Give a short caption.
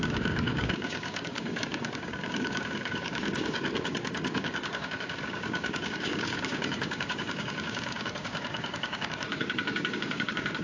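Kubota two-wheel walking tractors' single-cylinder diesel engines running steadily with a fast, even chug.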